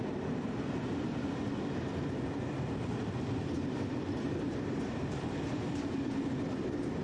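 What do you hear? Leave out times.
Loaded log wagons of a timber freight train rolling past at close range: a steady, loud rumble of steel wheels on rail, with runs of rapid wheel clicks over the rail joints.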